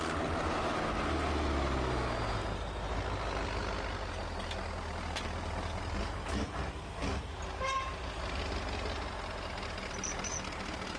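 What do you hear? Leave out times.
Diesel engines of heavy off-road trial trucks revving hard under load, the pitch surging up and falling back several times.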